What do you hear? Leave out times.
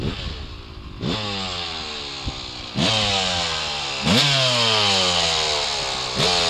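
1998 Yamaha YZ250's single-cylinder two-stroke engine, jetted rich, revved up and let fall back again and again.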